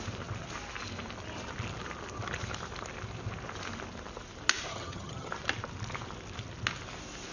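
Large pot of vegetable soup bubbling at a hard boil while a metal ladle stirs it, with a few sharp clicks, the loudest a little past halfway.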